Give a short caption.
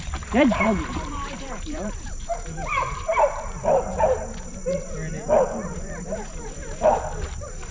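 A dog whining and yipping in many short, pitched calls that come in irregular runs.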